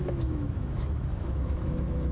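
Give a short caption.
Aston Martin Virage's 5.3-litre four-valve V8 under way, its note rising steadily under acceleration.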